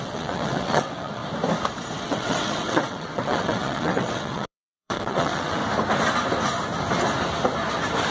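Train wheels running over rail joints and yard points, heard from inside a moving passenger coach: a steady rolling noise with irregular clicks and clacks. The sound cuts out completely for a moment about four and a half seconds in.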